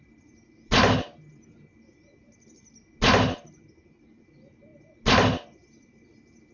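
Bow shots: four sharp cracks of a bowstring release and arrow, about two seconds apart. A faint steady high-pitched tone runs beneath them.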